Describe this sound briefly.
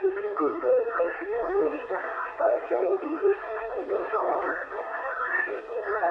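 Voices received on a Yaesu FT-450 transceiver on the 27 MHz CB band in upper sideband: continuous single-sideband radio speech, thin and cut off below and above the voice range.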